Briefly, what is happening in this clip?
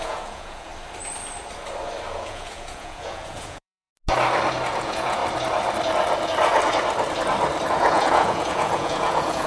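HO scale model trains running on the layout: the locomotive's motor and gears whir, and the wheels roll with fine, rapid clicking on the track.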